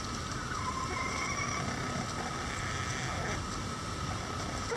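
A bantam chicken pecking at a hanging corn cob, with a sharp tap just after the start and another near the end. Under it runs a steady low rumble and a faint steady high whine, and there is a soft gliding chirp about a second in.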